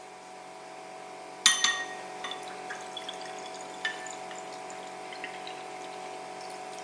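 A drink poured from a bottle into a stemmed wine glass: a sharp glass clink about one and a half seconds in, then light drips and trickling of the pour.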